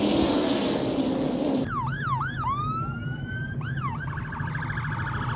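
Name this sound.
race car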